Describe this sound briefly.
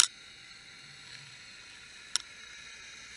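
Underwater recording from a submerged camera over a sandy bottom.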